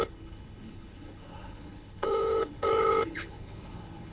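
British telephone ringing tone from a mobile phone's speaker while an outgoing call waits to be answered. The call is still unanswered. It is a double ring, two short tones close together: the second tone of one ring at the start, then a full double ring about two seconds in.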